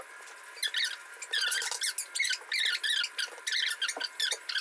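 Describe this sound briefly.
Rapid high-pitched squeaky chirps that glide up and down in quick runs with short pauses, with no low end at all: voices and table sounds sped up and pitched high.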